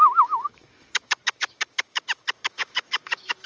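A person whistling a warbling call, then making a fast, even run of kissing clicks, about nine a second, to call a puppy.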